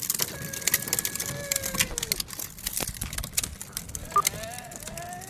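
Hard plastic wheels of a Little Tikes Cozy Truck ride-on toy rolling over a concrete sidewalk, a steady crackle of dense clicks as grit crunches under them. A faint voice sounds briefly about half a second in and again near the end.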